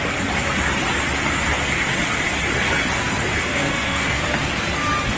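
Muddy floodwater rushing down a street: a steady, even rush.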